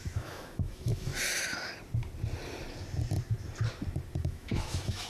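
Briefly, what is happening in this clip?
Handling noise from a camera being picked up, moved and set down: a run of dull low bumps and knocks.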